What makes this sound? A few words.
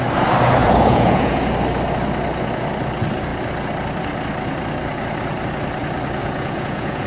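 semi-truck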